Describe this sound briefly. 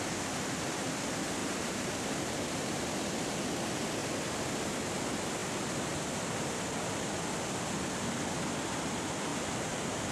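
Large waterfall's torrent of white water pouring over rock.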